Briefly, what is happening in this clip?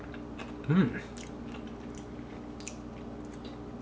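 A person chewing a mouthful of cooked morel mushroom with the mouth closed: faint, soft, scattered clicks of chewing over a steady low hum.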